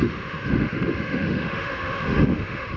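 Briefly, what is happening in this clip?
Business jet's rear-mounted turbofan engines giving a steady whine of several tones while it taxis on the runway. Gusty wind buffeting the microphone is the loudest sound.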